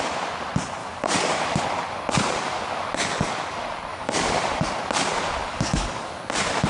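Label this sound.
firework cake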